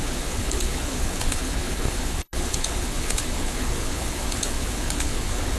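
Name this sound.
computer mouse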